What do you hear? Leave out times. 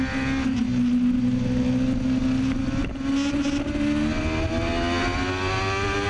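2013 Kawasaki ZX-6R inline-four sportbike engine heard from on board at track speed with wind rush.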